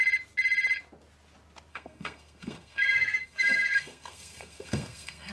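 Landline telephone ringing with the British double ring: two trilling double rings, about three seconds apart. A low thump comes near the end.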